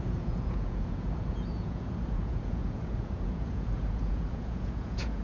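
Steady low background rumble of ambience, with a single sharp click about five seconds in.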